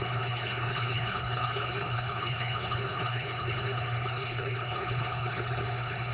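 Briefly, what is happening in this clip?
DF64 single-dose flat-burr grinder with SSP multi-purpose burrs running steadily, grinding coffee beans at espresso fineness, with a constant motor hum under the grinding noise.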